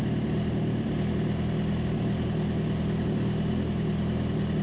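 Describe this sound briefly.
A few clicks and a short whir.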